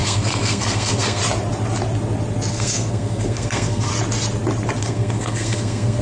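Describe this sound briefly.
Folded paper rustling and crinkling as a paper origami flapping bird is handled.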